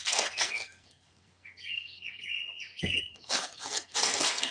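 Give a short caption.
Thin plastic bag crinkling and a plastic cup and lid being handled, in two rustling spells, with sipping from the cup in between.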